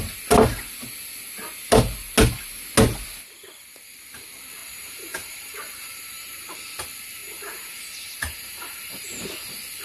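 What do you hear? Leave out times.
Wood being struck with a hand tool: sharp knocks at irregular intervals, some in quick runs of two or three.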